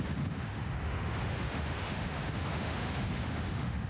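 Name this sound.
wind and water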